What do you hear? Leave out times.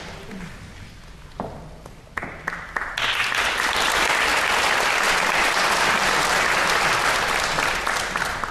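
Audience applauding in two waves.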